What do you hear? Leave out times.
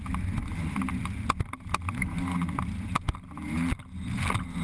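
Sea-Doo personal watercraft running at speed over choppy water. Its engine note keeps rising and falling, with water spray and the hull slapping on the waves in sudden knocks.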